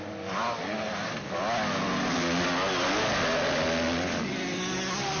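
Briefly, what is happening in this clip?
Motocross bikes racing, engines revving hard and falling back again and again, the pitch rising and dropping as the riders open and close the throttle.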